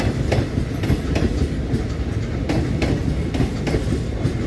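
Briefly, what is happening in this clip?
ICF passenger coaches of an express train passing close by at speed: a steady rumble of the running train with frequent clicks and knocks of the wheels over the rails.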